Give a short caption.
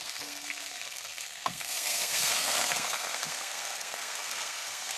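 Food sizzling as it fries in a hot pan, growing louder in stretches as it is stirred, with a few knocks of a utensil against the pan.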